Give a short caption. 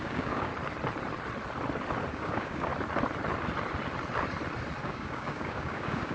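Steady rush of wind buffeting the microphone on a moving motorcycle, with the bike's riding noise mixed in underneath.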